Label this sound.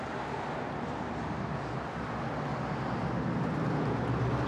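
traffic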